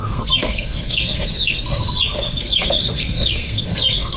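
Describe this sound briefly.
A bird chirping over and over.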